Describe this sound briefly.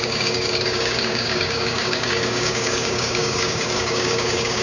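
Bandsaw cutting through flat steel bar stock.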